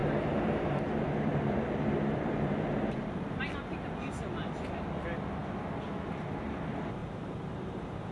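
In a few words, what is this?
engine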